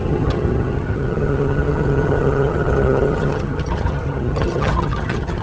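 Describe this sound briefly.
Skid steer's diesel engine running steadily while it pushes snow, its pitch rising and falling as the throttle and load change.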